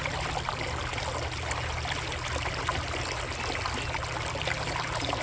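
Koi pond water steadily trickling and splashing, as from a waterfall or fountain, over a steady low hum.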